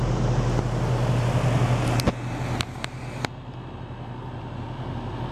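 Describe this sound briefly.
Amana APH1436M41AB packaged heat pump running: a steady compressor hum under the rushing of the condenser fan, with a few sharp clicks.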